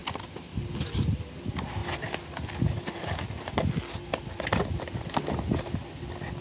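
Irregular taps, knocks and rustles of hands handling a handmade paper and cardstock card close to the microphone.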